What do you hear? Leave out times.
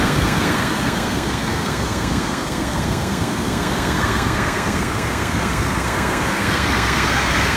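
Ocean surf washing onto a sandy beach.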